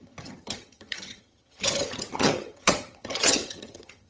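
Makeup containers clattering and rustling as they are picked up and handled, with a sharp click about three seconds in.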